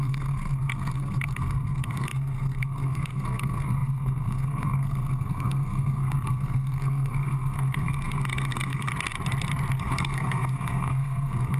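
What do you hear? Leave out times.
Mountain bike rolling fast down a gravel trail: a steady low rumble of tyres on gravel with frequent clicks and rattles from the bike over loose stones.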